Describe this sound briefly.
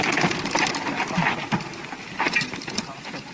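A mountain bike and a running dog passing close over a rough trail.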